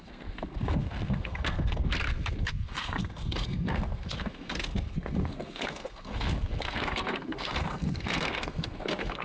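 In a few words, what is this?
footsteps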